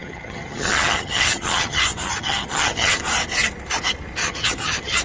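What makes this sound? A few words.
ice scraper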